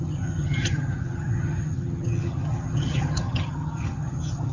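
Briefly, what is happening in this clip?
Baby macaque biting and chewing a piece of raw cucumber: a few crisp crunches and clicks over a low steady hum.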